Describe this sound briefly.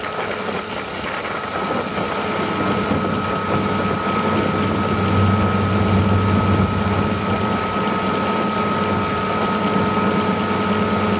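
Motorboat engine running steadily under way while towing, mixed with the rush of the churning wake.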